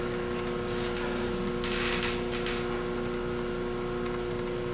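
Steady electrical mains hum and hiss on the recording, with a brief soft rustle about two seconds in.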